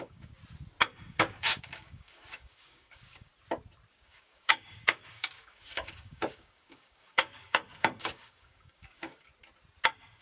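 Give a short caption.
Chisel knocked into and prying through the inner node walls of a green bamboo pole, struck with a wooden mallet: irregular sharp knocks and splintering cracks with some scraping, as the pole is hollowed into a water pipe.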